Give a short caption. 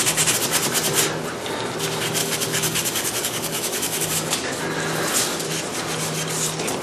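Abrasive scouring pad scrubbing rust off a metal part of a Stanley hand plane in fast, even back-and-forth strokes.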